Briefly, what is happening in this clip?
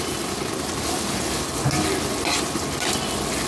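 A metal spatula stirs spiced onions frying in oil in a metal karai, with sharp clacks of the spatula against the pan over a steady sizzle.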